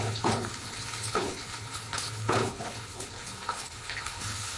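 Chopped onions and green chillies frying in oil in a non-stick kadai, stirred with a wooden spatula: a faint sizzle, with about six short scrapes and knocks of the spatula against the pan, over a low steady hum.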